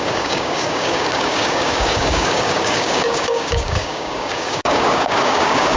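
Metal spoon stirring a thick yogurt marinade in a stainless steel tray over a steady rushing background noise, with a few light clicks. After a cut, a knife taps once on a wooden chopping board about five seconds in.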